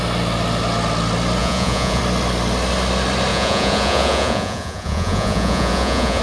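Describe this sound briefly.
JCB backhoe loader's diesel engine running steadily at working revs while the front loader bucket pushes soil.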